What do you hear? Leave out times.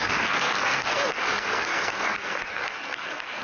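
Audience applauding.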